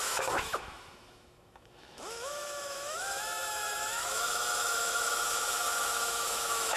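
Pneumatic drill with a 3/32-inch bit drilling pilot holes through aluminum aircraft skin. Its whine stops about half a second in, after a couple of short knocks. It starts again about two seconds in, climbing in pitch as it spins up, then holds steady until a short clatter near the end.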